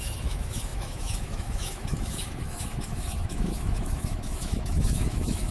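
Hand whisk stirring cake batter in a bowl: a steady run of swishing strokes, about two a second, over a low rumble. The flour-and-milk batter is being mixed slowly to work out the lumps.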